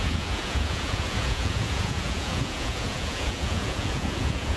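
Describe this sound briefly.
Ocean surf washing steadily, with wind buffeting the microphone in a low rumble.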